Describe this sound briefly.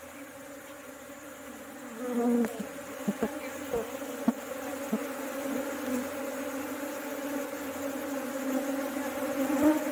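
A colony of honey bees buzzing steadily, many bees in the air around an open box hive as they are moved out of a hollow log.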